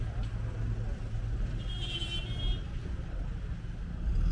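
A motor vehicle's engine running close by, a steady low rumble on a busy street, with a brief high-pitched sound about two seconds in.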